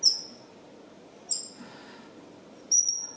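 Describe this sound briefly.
Fly-tying bobbin squeaking as thread is pulled off and wound onto the hook.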